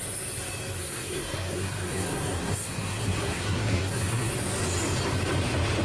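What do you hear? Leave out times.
Double-stack container well cars of a freight train rolling past close by: a steady rumble of steel wheels on the rails, with brief high-pitched wheel squeals now and then.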